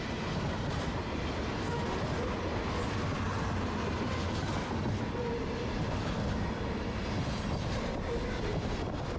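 Container cars of a CSX freight train rolling past at track level: a steady, loud rumble of steel wheels on rail, with clicks as the wheels pass the rail joints, more distinct near the end.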